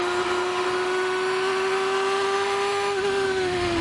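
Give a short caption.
Formula 1000 race car's 1000 cc motorcycle engine running hard at high revs, heard onboard.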